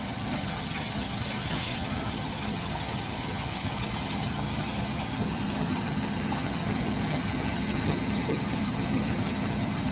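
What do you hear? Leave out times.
Heavy diesel road machinery, a tipper truck and a road roller, running steadily under a constant loud hiss as stone chips are spread over fresh tack coat.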